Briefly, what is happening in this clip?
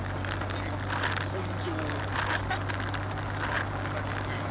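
A car driving at a steady speed: a constant low engine drone under heavy, rough wind rumble on the microphone.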